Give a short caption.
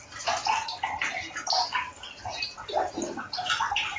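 Water running and splashing continuously, an uneven spattering sound.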